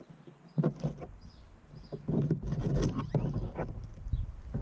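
Wind rumbling on the microphone, with scraping and slicing from a fillet knife cutting red drum meat off the skin on a plastic table.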